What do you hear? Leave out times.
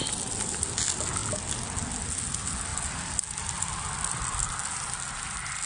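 Eggs, sausage slices and vegetables sizzling in a frying pan over a wood fire: a steady high hiss with scattered small crackles.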